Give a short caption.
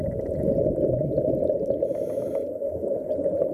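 Muffled underwater noise picked up by a camera held under water: a dull, shifting rumble and gurgle.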